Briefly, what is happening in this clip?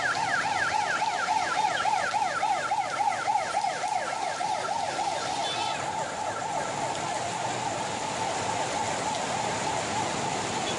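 A siren sounding over the even hiss of heavy rain.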